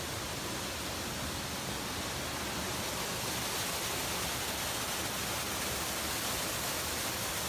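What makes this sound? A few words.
river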